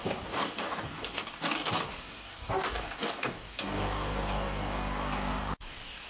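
Foil hop bag crinkling and rustling as it is handled and laid into an electric bag sealer, then the sealer running with a steady electric hum for about two seconds as it seals the bag, stopping abruptly.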